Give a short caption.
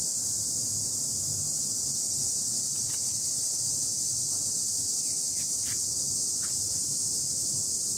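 Insect chorus droning high-pitched and steady without a break, with a few faint short ticks scattered through it.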